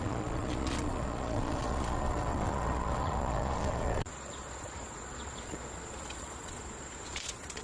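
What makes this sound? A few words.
water splashing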